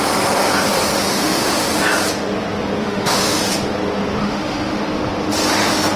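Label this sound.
spray gun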